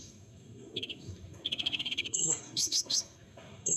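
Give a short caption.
Male kolibri ninja (Van Hasselt's sunbird) singing.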